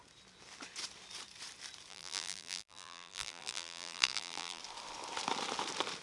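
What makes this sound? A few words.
eggs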